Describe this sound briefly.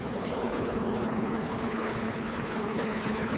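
Steady roar of traffic on a busy multi-lane highway below, cars and trucks passing continuously.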